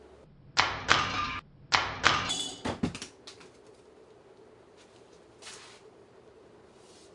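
Sharpened ceiling-fan blades chopping into a plastic-wrapped cucumber pushed up into them on a stick: two loud chopping bursts about a second apart, then a few quicker clicks just after. The fan keeps running faintly afterwards.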